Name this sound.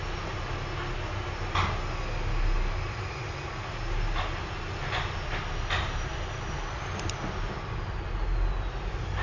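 mouse click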